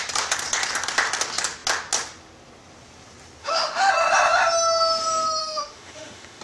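Chickens clucking for about three seconds, then a rooster crowing once, a single long call of about two seconds.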